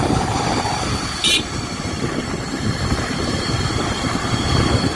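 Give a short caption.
Motorcycle engine running while riding, heard from on the bike, its pitch slowly rising and falling with speed over a steady rushing road and wind noise.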